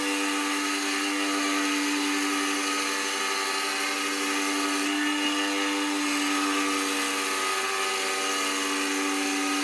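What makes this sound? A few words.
bandsaw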